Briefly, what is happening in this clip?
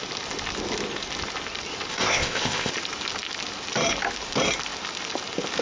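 Chopped stinging nettles sizzling in a pan over an open wood fire, a steady frying hiss.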